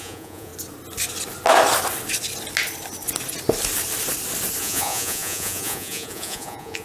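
A whiteboard duster rubbing across a whiteboard, wiping off marker. A sharp knock comes just under two seconds in and two lighter clicks follow, before the rubbing.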